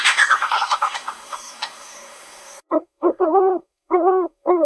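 An owl hooting: a quick run of about six short hoots in the second half, several with a rise and fall in pitch. It is preceded by a harsh, crackling burst that fades out.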